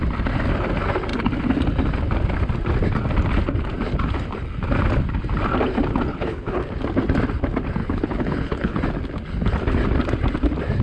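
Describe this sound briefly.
Specialized Enduro mountain bike descending a loamy dirt trail: tyres rolling over dirt and wind on the microphone.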